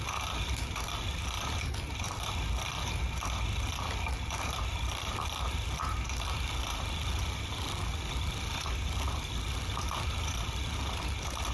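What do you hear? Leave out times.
Battery-powered cat teaser toy's small motor whirring steadily, with irregular light clicks and taps from its mechanism and swinging feather lure.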